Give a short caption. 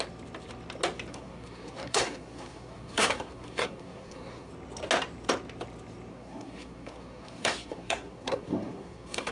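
Projector's plastic side vent grille being pushed and snapped back into its housing: an irregular series of sharp plastic clicks and knocks, about a dozen.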